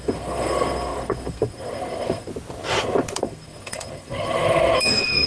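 Light clicks and scrapes of a metal hex key turning a 20 mm ball-mount bolt as it is threaded into a grab handle, mixed with the rustle of handling. About four and a half seconds in, a short ringing chime sounds.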